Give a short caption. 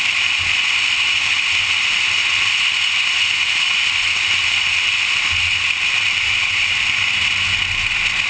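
Honda Civic engine pulling hard around a race track, with a steady rush of wind and road noise.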